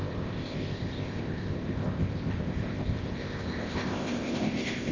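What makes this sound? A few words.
freight train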